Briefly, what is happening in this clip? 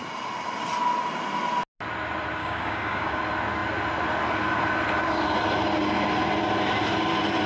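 Freight train hopper wagons rolling past, with steady wheel-and-rail noise and a few thin ringing tones.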